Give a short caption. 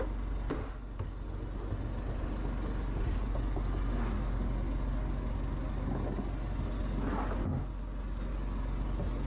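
Repair-bench work over a steady low hum.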